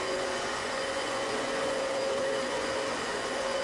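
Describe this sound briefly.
Vacuum cleaner running steadily with a constant motor whine as it is pushed forward and pulled back over thick plush carpet to lay down lines.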